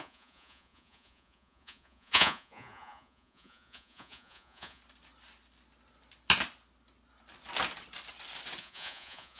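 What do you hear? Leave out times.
Thick plastic wrapping on a rolled-up memory foam mattress crackling and tearing as it is pulled off by hand. Scattered sharp crackles come at irregular intervals.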